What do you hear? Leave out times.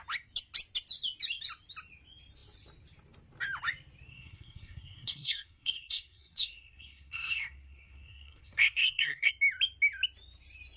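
Oriental magpie-robin singing in short bursts.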